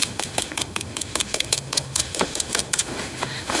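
A plastic utensil repeatedly stabbing and scraping into backyard dirt while digging a hole: rapid short strikes, about five a second, that stop shortly before the end.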